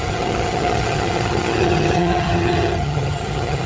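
Tormach PCNC 1100 CNC mill running a small 1/8-inch four-flute endmill, cutting screw-head pockets into a stainless steel plate under flood coolant. A steady machine whine with a few held tones, swelling briefly about two seconds in as the cut moves along.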